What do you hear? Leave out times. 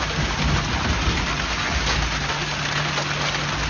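Twin-shaft scrap metal shredder tearing and crushing scrap metal strips between its hooked cutter discs: a continuous loud din of metal cracking, grinding and clattering, with a low hum underneath.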